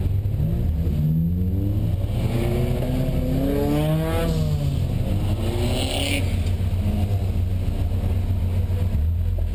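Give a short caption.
1979 Volkswagen Golf GTI's four-cylinder engine, heard from inside the car, revved up and down in several short blips while creeping forward.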